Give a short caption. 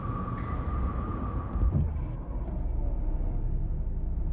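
A car running, with a heavy, steady low rumble of engine and road.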